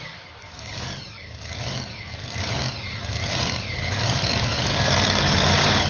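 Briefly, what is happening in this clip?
Modified pulling tractor with two supercharged engines running at full throttle, its pitch climbing steadily through the run.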